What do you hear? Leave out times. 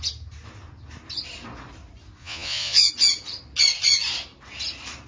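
Eclectus parrots squawking: a run of short, harsh calls, often in quick clusters of two or three.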